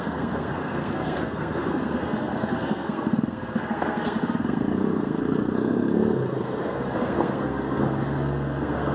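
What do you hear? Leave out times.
Steady noise of busy road traffic, cars and motorcycles.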